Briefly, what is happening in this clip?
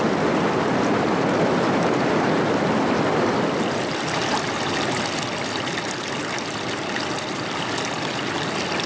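Water of a small falls rushing and cascading over rock in a steady rush.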